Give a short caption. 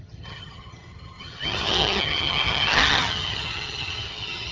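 X-class FPV racing quadcopter's brushless motors and propellers running with a steady, many-pitched whine.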